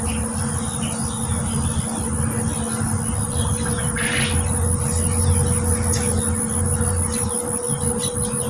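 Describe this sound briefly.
Insects droning with a steady high-pitched buzz.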